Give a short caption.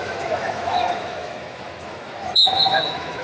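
Busy wrestling-arena ambience: indistinct shouting from coaches and spectators, with short high-pitched whistle blasts recurring from the many mats around the hall.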